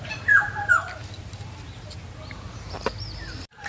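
Short high-pitched animal calls: two close together about half a second and a second in, and another near the end, over faint steady background noise.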